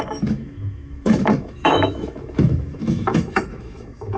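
Small porcelain flower figurines knocking and clinking against one another and a wooden shelf as they are picked up and handled: a string of sharp clicks and knocks, loudest about one and one and a half seconds in.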